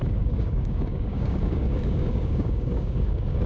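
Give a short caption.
Wind rushing over a GoPro's microphone on a fast road-bike descent: a loud, steady, low roar.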